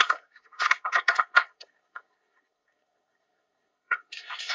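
Light clicks and rattles as the thumb screws holding a satellite dish reflector segment are tightened by hand: a run of clicks in the first second or two, a single click, a pause, then another cluster near the end.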